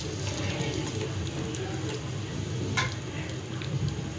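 Sliced onions in hot ghee in an aluminium degchi, frying with a faint, low sizzle and scattered small crackles, with one sharper click about three seconds in.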